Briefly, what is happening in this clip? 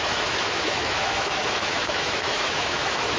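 Steady rain falling, with scattered single drops ticking, over a shallow stream running among rocks.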